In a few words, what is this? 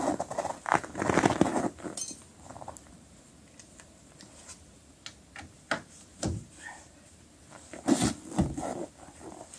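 footsteps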